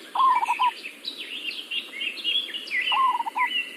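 Birds chirping: a short run of four or five quick notes comes twice, about half a second in and again about three seconds in, over many high, quick chirps throughout.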